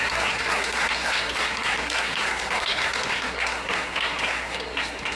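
Ringside audience applauding with many overlapping hand claps, the applause fading gradually toward the end.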